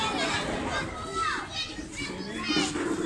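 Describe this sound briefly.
Many children's voices chattering and calling out at once, a lively babble of kids at play, with some adult talk mixed in.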